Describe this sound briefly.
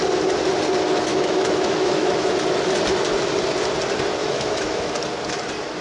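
O scale model trains rolling on three-rail track, a steady sound of wheels and motors.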